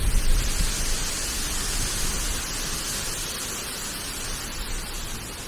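Wind outdoors: a steady rushing hiss with an uneven, gusty low rumble from wind on the microphone, strongest in the first second or so, then easing.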